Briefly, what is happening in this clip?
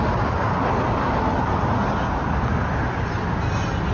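Steady road traffic noise from cars passing on a nearby street.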